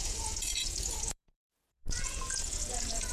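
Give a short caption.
Sliced onions frying in hot oil in a metal karahi.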